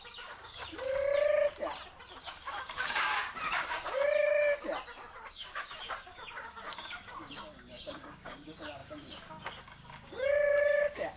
Soundscapes > Other
250718 165525 PH Filipino man feeding chickens
Filipino man (70 years old) feeding chickens outdoor. Here’s my father in law feeding his beloved roosters, chickens and chicks, appealing them with his so special voice call. Great thanks to him for letting me record this moment ! ;-) Recorded in the surroundings of Santa Rosa (Baco, Oriental Mindoro, Philippines)during July 2025, with a Zoom H5studio (built-in XY microphones). Fade in/out applied in Audacity.
ambience, atmosphere, chick, chicken, chickens, chicks, countryside, farm, farmer, feed, feeding, field-recording, Filipino, man, motorcycle, outdoor, Philippines, poultry, rooster, roosters, Santa-Rosa, soundscape, Tagalog, voice